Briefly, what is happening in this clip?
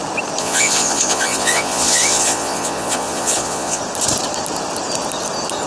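Wild birds at a feeder: small birds' short, high chirps and calls, with scattered sharp taps and clicks.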